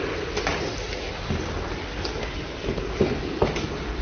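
A quiet room with a low hum and a few faint, scattered clicks and rustles of handling noise.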